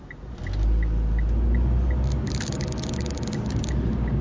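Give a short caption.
Car's turn indicator ticking evenly inside the cabin while the car waits at the lights.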